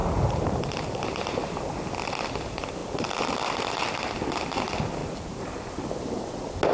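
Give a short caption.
New Year fireworks bursting.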